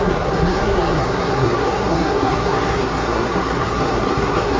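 Steady machine hum with a hiss, holding several constant tones that do not change.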